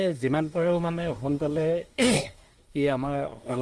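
A man speaking in short phrases, broken about two seconds in by one loud, harsh cough, after which he goes on talking.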